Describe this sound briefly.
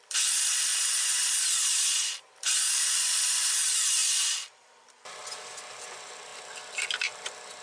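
Hand-tool assembly work on a portable band saw: sharp clicks of a crimping tool and small parts.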